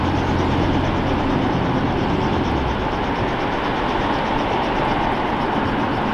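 Steady mechanical running noise with a low hum underneath; the hum drops out about two and a half seconds in, leaving the broader running noise.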